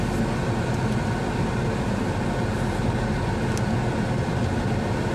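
Steady cabin hum of the 1998 Plymouth Voyager's idling engine and climate-control fan, heard from inside the van, with faint clicks of the radio's buttons being pressed, the clearest about three and a half seconds in.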